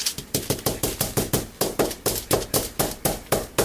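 Fingers tapping rapidly on the foil-covered table around a clay-walled mold of freshly poured plaster of Paris, about six sharp taps a second, to shake air bubbles up to the surface of the wet plaster.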